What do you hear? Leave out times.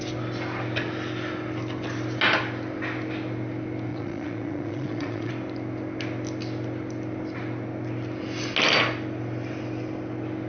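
Small metal clicks and taps from a Goal V18 dimple lock cylinder being taken apart by hand, its plug and pin parts handled over a tray. A handful of sharp knocks stand out.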